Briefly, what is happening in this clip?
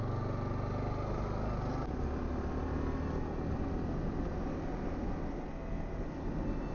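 Sport motorcycle engine running while riding, a steady low engine note.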